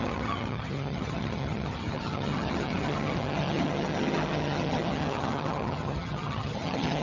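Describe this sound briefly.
Sea waves breaking and washing over a pebble beach.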